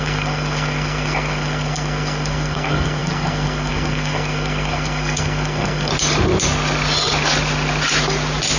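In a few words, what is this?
watch movement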